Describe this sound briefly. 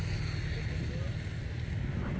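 A motor vehicle passing close by.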